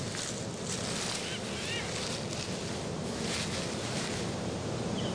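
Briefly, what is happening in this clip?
Steady outdoor background noise, with a few faint, short high chirps scattered through it.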